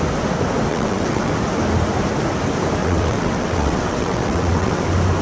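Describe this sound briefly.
Steady rushing of river water flowing over shallow rapids and a low weir.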